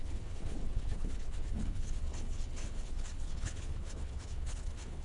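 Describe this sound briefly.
Close, scratchy rubbing and wiping over the covered camera lens.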